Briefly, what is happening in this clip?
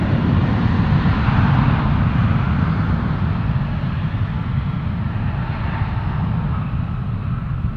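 Jet airliner passing.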